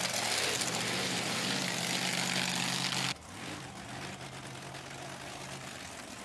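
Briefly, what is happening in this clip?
Monster truck engine running loud and rough, its pitch rising and falling with the throttle.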